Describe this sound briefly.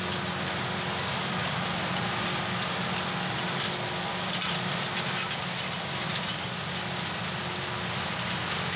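John Deere 4066R compact tractor's diesel engine running steadily under load while it drives a 72-inch Rhino rear rototiller through soil: a constant engine hum under a dense, even churning noise, with scattered faint ticks.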